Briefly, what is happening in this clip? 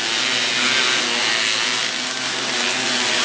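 Engines of several Honda Odyssey and Pilot off-road buggies racing, revving up and down in overlapping rising and falling whines.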